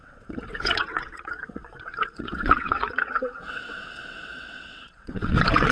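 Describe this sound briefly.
Scuba diver breathing through a regulator: five loud rushing bursts of exhaled bubbles, with shorter hissing inhales between them, over a faint steady whine.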